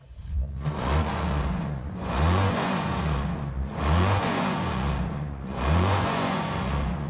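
Car engine revving in about four swells, its pitch climbing and dropping with each one, then cutting off.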